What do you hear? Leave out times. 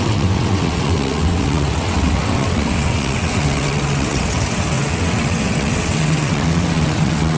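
Monster truck engines running and revving in an indoor arena, a loud, continuous low rumble that rises and falls in pitch as the trucks drive.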